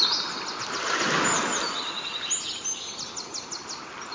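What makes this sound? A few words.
birds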